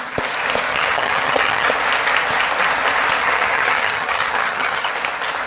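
Audience applauding, a crowd of many hands clapping, which tapers off near the end.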